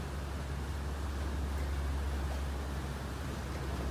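Steady rush of ferry propeller wash churning against wooden dock pilings, over a constant low rumble from the ferry's engines and propellers as it works into the slip.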